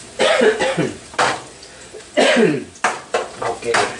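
A man coughs twice, about half a second and two and a half seconds in, then a metal utensil clicks and scrapes against a frying pan several times near the end.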